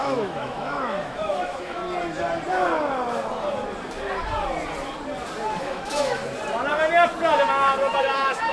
Taranto Market
WLD, Taranto, Market, Fadini, people, voices, traffic
Taranto, Italy, 11 July